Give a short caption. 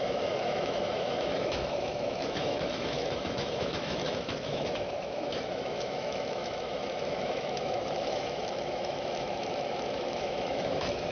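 Slices of radish cake frying in oil in an iron wok over a gas burner: a steady sizzle over the even rush of the burner flame.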